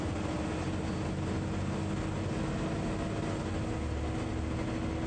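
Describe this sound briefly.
Volvo B7TL double-decker bus heard from inside while driving: the engine cooling fan's steady vacuum-cleaner-like whine, the "hoover", over the diesel engine's low rumble and road noise.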